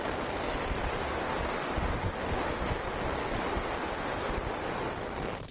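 Water showering down onto an open umbrella and the person under it, a steady rush like a heavy downpour that starts suddenly and cuts off about five and a half seconds in.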